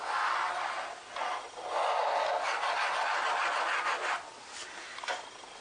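Hands rubbing and sliding card stock on a paper-crafting board: a soft rub, then about two seconds of quick back-and-forth rubbing strokes that stop well before the end.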